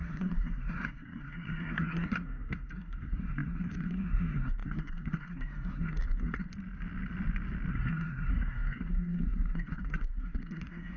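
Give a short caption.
Mountain bike riding fast over a rough dirt trail, heard through a camera mounted on the bike: a steady rumble and rush of trail vibration and wind, broken by frequent sharp knocks and rattles as the bike hits bumps, roots and sticks.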